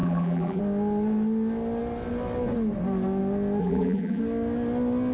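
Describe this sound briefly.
Ferrari 430 Challenge's V8 engine heard from inside the cockpit at speed on track. The engine note climbs and drops repeatedly.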